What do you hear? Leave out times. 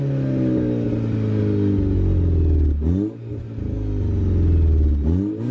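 VW Scirocco 2.0 TSI turbocharged four-cylinder, APR Stage 1 tuned, revved over and over while standing, through a Milltek Sport non-resonated turbo-back exhaust.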